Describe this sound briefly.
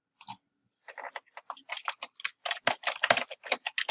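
Typing on a computer keyboard.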